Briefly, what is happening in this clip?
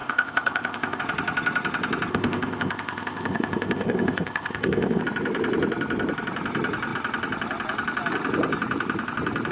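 Kubota two-wheel walking tractor's single-cylinder diesel engine running steadily under load as the mud-caked cage wheels pull it out of the mud.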